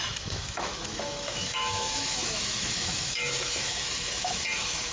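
Chopped onion, carrot and celery (mirepoix) sizzling in hot oil in a pot while being stirred, the utensil giving a few sharp knocks against the pot.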